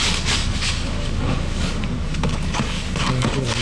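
Handling noise of bagged frozen seafood and styrofoam boxes: plastic rustling early on, then a few sharp knocks in the second half, over a steady outdoor background noise.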